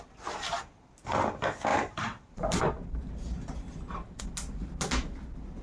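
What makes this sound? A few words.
scraping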